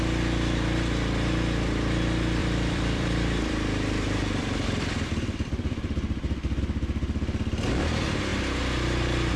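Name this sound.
ATV engine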